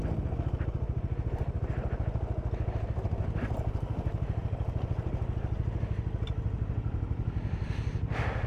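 Bajaj Dominar 400's single-cylinder engine running at low revs with a steady, fast pulse as the motorcycle crawls over a stony track, with a few sharp clacks of stones or chassis and a brief rush of noise near the end.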